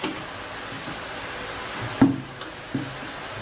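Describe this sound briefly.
A steel open-end wrench clinking and knocking against a corroded coolant pipe fitting on a Toyota 2C diesel engine block as the pipe is worked loose. There are several separate metal knocks.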